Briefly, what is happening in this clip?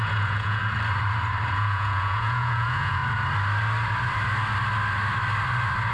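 360 sprint car's V8 engine running on track, heard from the onboard camera in the cockpit. The sound is loud and nearly steady, with only slight rises and falls in revs.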